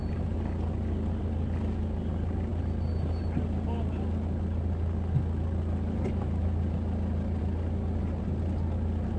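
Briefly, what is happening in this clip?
Car engine running with a steady low hum in slow, stop-and-go street traffic.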